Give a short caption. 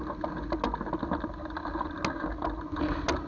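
A vehicle engine running with a steady hum through slow traffic, overlaid by frequent sharp clicks and rattles.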